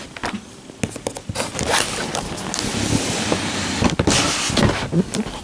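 Cardboard shoebox being handled and its lid worked open: cardboard scraping and rubbing, with scattered knocks and taps, the loudest a couple of knocks about four to four and a half seconds in.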